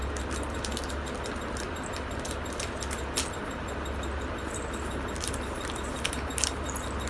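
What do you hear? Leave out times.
Light, scattered jingling and clinking of a baby's silver anklet bells and bangles as it moves, over a steady low hum.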